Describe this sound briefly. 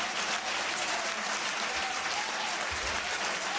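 Audience applause: many people clapping, dense and steady, without a break.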